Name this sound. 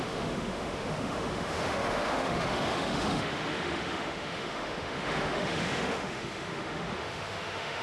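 ocean waves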